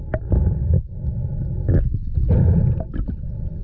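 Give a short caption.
Underwater sound picked up by a submerged camera: a steady low rumble of moving water and stirred sand, with many sharp clicks.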